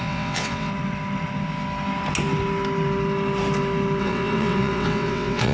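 LG front-loading washing machine being operated by hand: a few light clicks, a steady electrical tone, a second lower tone setting in about two and a half seconds in, then one sharp loud clunk near the end.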